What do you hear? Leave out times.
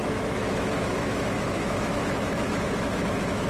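JNR DE10 diesel-hydraulic locomotive's V12 diesel engine idling with a steady low drone.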